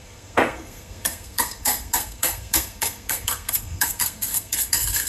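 Metal chopsticks clicking against a stainless-steel bowl while mashing cubes of fermented bean curd in their brine. One louder clink comes early, then a quick, steady run of taps, about five or six a second.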